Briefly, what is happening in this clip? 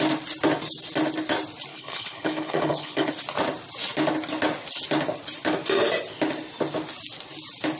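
Wooden spatula scraping and knocking against a metal kadai as ragi flour is stirred into melted jaggery syrup. The strokes come in an irregular run.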